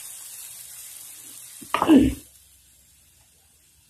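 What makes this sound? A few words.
cooking pan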